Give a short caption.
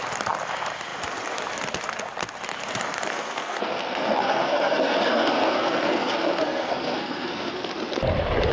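Tyres of a 2022 Ford Bronco Everglades crunching and crackling over loose gravel and stones as it drives slowly on a trail.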